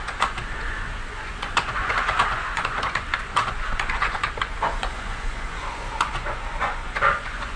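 Computer keyboard typing: a run of irregular key clicks as a sentence is typed, over a steady faint hiss.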